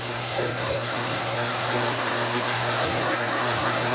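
Hose-fed pet grooming dryer blowing air with a steady motor hum, growing slightly louder.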